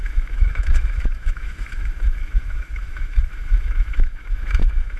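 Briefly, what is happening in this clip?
Wind buffeting the microphone of a camera riding on a mountain bike during a fast descent of a dirt trail: a continuous low rumble, with small knocks and rattles from bumps in the trail.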